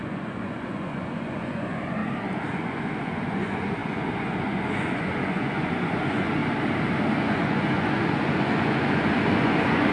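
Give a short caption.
WAP-1 electric locomotive and the coaches of an express train leaving the station, running past on the rails with a steady rolling rumble of wheels and bogies.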